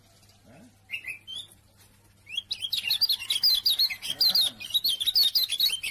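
Caged kecial kuning (lemon-bellied white-eye) singing. After a short call about half a second in, it breaks into a fast, unbroken run of high chirping notes that lasts from a little before halfway to the end.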